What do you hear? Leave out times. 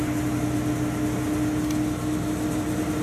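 KiHa 40 series diesel railcar's engine pulling the train away under power, heard from inside the carriage: a steady engine drone with a strong humming tone that climbs slowly.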